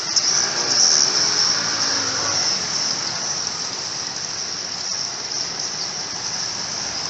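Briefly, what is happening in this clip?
A large flock of edible-nest swiftlets twittering together in a dense, high-pitched chatter that never lets up.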